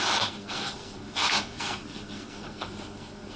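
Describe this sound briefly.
Release-agent paste being rubbed by hand into a wind-turbine blade mould: a few short scrubbing strokes.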